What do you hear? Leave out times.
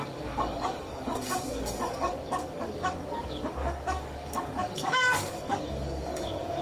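Chickens clucking.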